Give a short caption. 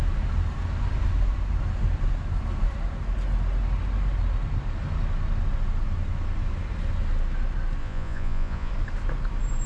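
Car driving on a city street: a steady low rumble of engine and tyre noise.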